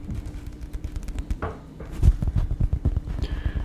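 Fingers tapping and rubbing on a paperback book's cover held close to a microphone: a run of small, irregular taps with a couple of brief scratchy scrapes.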